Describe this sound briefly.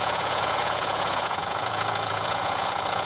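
1930s Bowman Seahawk toy steam boat's twin-cylinder steam engine running steadily and fast out of the water, a rapid, even clatter, with steam hissing from its leaking safety valve.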